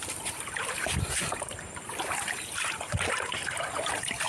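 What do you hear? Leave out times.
Water splashing and sloshing as a person wades in a shallow stream and works a hand fishing net.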